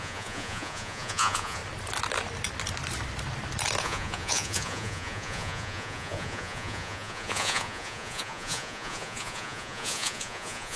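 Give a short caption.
Fingernails and fingertips tapping, scratching and rubbing over a journal page thickly covered in glued rhinestones, crystals and glitter, with light crinkling of paper and embellishments.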